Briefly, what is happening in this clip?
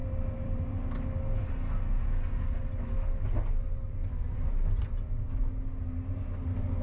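Cat 335 excavator's diesel engine and hydraulics running steadily under working load, heard from inside the cab.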